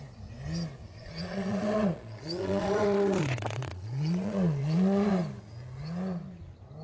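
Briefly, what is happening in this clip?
Electric RC aerobatic plane in flight: its Dualsky GA8000 outrunner motor and 28-inch Xoar propeller droning, the pitch swooping up and down over and over with the throttle.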